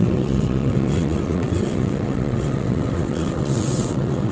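Lorry's diesel engine running steadily, heard from inside the cab, with a short hiss just under four seconds in.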